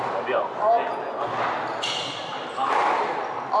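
A squash ball being struck and rebounding off the court walls and floor during a rally, with one louder hit about a second in, over faint low voices.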